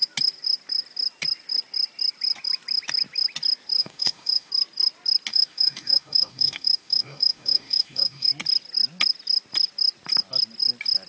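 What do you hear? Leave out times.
A cricket chirping steadily.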